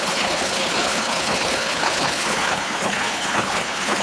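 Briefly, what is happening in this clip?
Steady din of workshop machinery running.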